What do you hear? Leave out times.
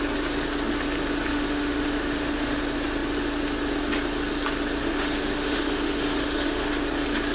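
Steady mechanical hum holding one unchanging low pitch, over a constant hiss.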